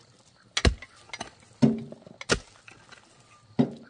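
A series of sharp knocks, four of them at irregular spacing, two with a short ringing tail.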